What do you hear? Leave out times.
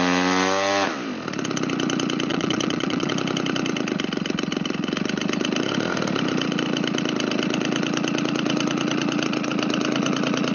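Large radio-controlled airplane's engine running.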